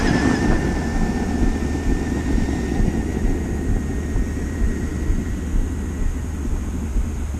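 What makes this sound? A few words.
RC truck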